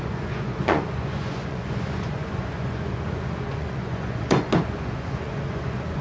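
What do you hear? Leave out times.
Steady mechanical hum.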